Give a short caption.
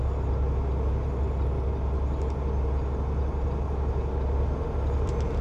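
Peterbilt semi truck's diesel engine and road noise inside the cab while under way: a steady low rumble.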